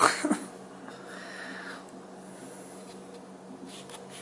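Handling noise: the circular saw's plastic housing rubbing and shifting in the hand close to the microphone, with a short louder scrape about a quarter second in.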